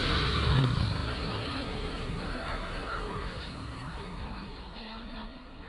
Juguang Rd., Jincheng Township - Walking in the Street
Walking in the Street, Traffic Sound, Various shops, Tourists
福建省, Mainland - Taiwan Border, 3 November 2014, 18:08